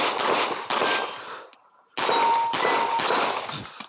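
Rapid string of 9mm pistol shots from a CZ Shadow 2, several a second with echo after each, broken by a short pause about two seconds in.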